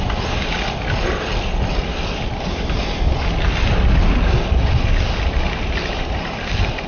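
Wind buffeting the microphone while cycling: an uneven low rumble that swells and fades, easing off near the end.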